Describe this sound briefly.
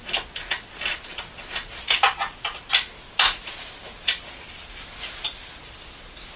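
Light, irregular clicks and taps of a hand tool and metal hardware as screws and attachment brackets are fitted to a wooden crib side by hand.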